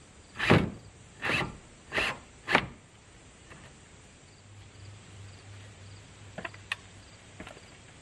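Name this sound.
hammer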